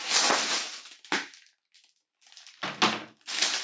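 Plastic bags of LEGO pieces and a cardboard instructions box tipped out of a large LEGO set box onto the floor. Two noisy tumbles of plastic and cardboard, one at the start and one about three seconds in, with a short knock between them.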